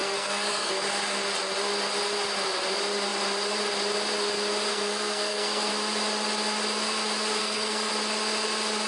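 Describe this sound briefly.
KitchenAid countertop blender running on its highest setting, liquefy, blending a jar packed with kale and water.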